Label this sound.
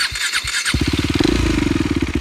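motorcycle exhaust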